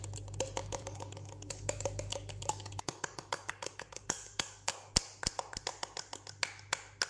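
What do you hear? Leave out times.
Rapid, uneven clicking and tapping made with the fingers on the face, cheeks and open mouth, the body used as a percussion instrument.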